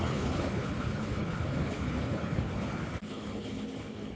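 Bus and traffic noise at a metro bus station: a steady, loud rumble of engines. About three seconds in it changes abruptly to a steadier engine hum with a low steady tone, with passengers crowding at the bus door.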